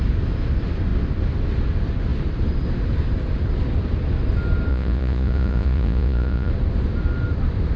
Morasko, field road near train tracks - power generators
(binaural) recorded a few meters away from two commercial power generators. sounds of the nearby sewage system construction site.